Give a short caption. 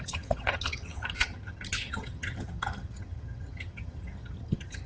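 A small dog chewing and crunching a treat.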